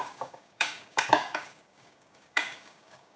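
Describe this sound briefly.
Wooden spoon tossing a dressed lettuce salad in a bowl.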